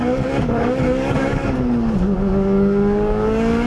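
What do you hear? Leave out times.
Turbocharged Volkswagen engine accelerating hard, heard from inside the cabin.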